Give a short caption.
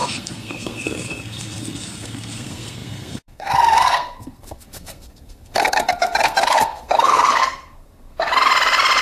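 Animal cries and harsh, rasping vocal sounds in short separate bursts, cut one after another with sudden breaks between them.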